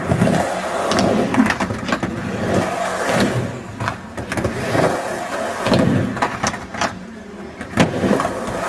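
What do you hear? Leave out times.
Skateboard wheels rolling on pavement, with a few sharp clacks of the board.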